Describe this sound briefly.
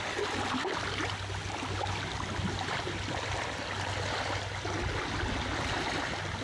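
Small waves lapping and washing gently onto a sandy shore, with faint trickling and splashing at the water's edge.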